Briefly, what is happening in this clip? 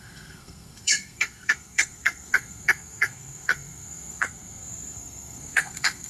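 Green heron calling.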